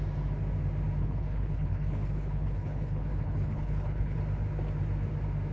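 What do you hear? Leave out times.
Wellboat diesel engines running with a steady low rumble and a faint steady hum above it.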